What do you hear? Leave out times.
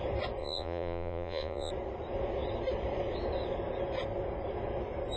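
Steady outdoor background rumble on a rooftop webcam microphone, with about five short sharp ticks spread through it and a few faint high chirps.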